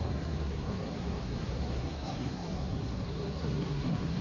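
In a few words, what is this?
hose spray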